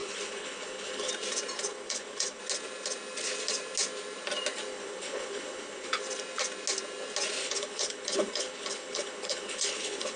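Kitchen knife slicing soaked shiitake mushrooms on a wooden chopping board: irregular sharp taps of the blade against the board, often in quick runs of several.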